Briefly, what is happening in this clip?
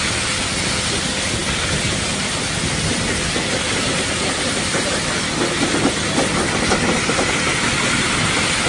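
A long train of multi-axle trailers loaded with steel rails rolling past close by: the steady noise of many tyres on gravel, with a few light knocks from the trailers and load.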